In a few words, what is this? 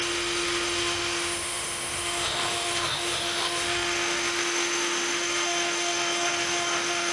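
router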